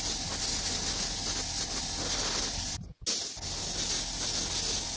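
Gravity-feed airbrush spraying paint in a steady hiss, which cuts off briefly about two and a half seconds in and stops just before the end.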